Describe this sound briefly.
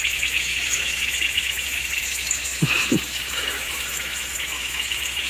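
Oil sizzling steadily in a skillet where breaded hellgrammites (dobsonfly larvae) are frying.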